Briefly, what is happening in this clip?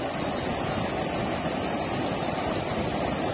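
Muddy floodwater rushing in a fast, turbulent torrent.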